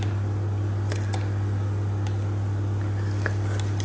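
Silicone spatula spreading and scraping brownie batter in a parchment-lined tin: a few faint soft ticks and scrapes over a steady low hum.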